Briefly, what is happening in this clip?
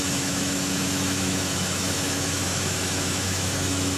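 Cabin noise of a Beechcraft 99's twin turboprop engines and propellers in flight, heard from inside the cabin.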